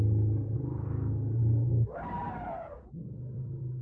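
A deep, low-pitched roaring voice held for about two seconds, then a brighter, higher cry that falls in pitch, then the low roar again, quieter.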